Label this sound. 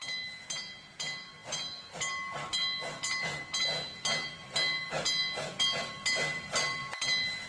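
steam locomotive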